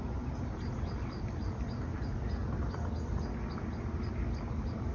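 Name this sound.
duck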